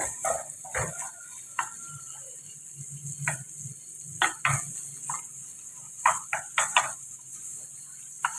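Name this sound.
chopsticks in pan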